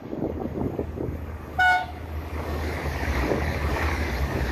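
SNCF TER regional multiple unit sounding one short horn blast about two seconds in as it approaches. Its running noise then grows as it comes past close by, with wind on the microphone.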